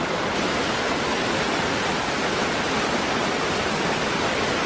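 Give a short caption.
Small waterfall pouring into a rocky pool: a steady, even rush of falling and splashing water.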